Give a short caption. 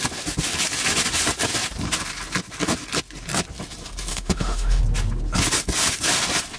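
Black plastic wrapping being torn and pulled off a taped cardboard box by hand: irregular crinkling and crackling of the plastic film, with sharper rips.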